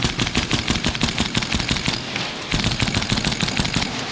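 Gas blowback airsoft rifle firing on full auto: two long rapid bursts of sharp clacking shots, the second starting after a short pause just under three seconds in.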